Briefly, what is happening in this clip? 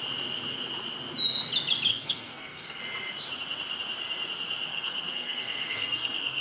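Male Narcissus flycatcher singing.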